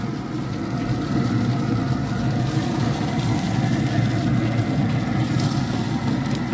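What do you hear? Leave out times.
Traeger pellet grill running with a steady low hum, while metal tongs and a spatula click now and then against the steel grates as burger patties are moved.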